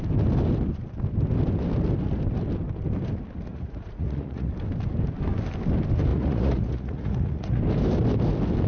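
Wind buffeting the camera microphone: a low rumble that rises and falls in irregular gusts.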